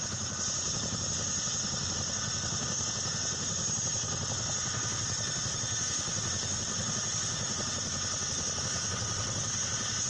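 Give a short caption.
Boeing CH-47 Chinook tandem-rotor helicopter running on the ground with its rotors turning: its twin turbine engines give a steady high whine over the constant rotor and engine noise.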